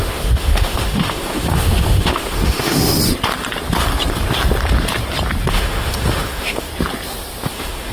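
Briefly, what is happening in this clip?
Footsteps of a person walking at a steady pace on a frosty dirt and leaf-litter trail.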